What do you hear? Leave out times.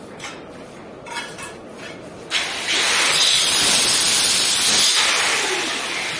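Handheld angle grinder working stainless steel railing tube, in two long loud bursts of harsh hiss. Each burst starts suddenly and fades as the disc winds down. Light metal clicks and knocks come in between.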